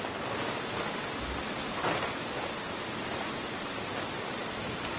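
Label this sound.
background noise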